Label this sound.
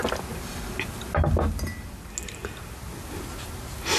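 mug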